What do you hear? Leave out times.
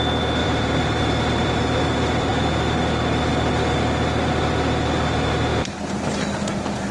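Fire engine running with its water pump engaged.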